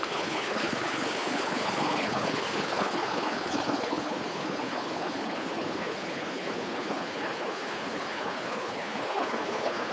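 Steady outdoor rushing noise, an even hiss with no distinct events in it.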